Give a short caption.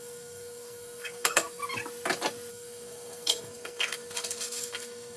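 Kitchen handling noises.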